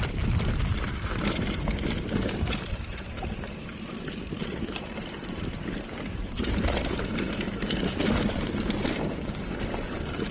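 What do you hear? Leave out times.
2015 Giant Trance full-suspension mountain bike being ridden over a rocky dirt trail: a steady rumble of tyres on loose stones and dirt, broken by frequent sharp rattles and knocks as the bike bounces over rocks.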